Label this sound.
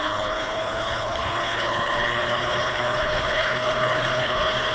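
scooter engine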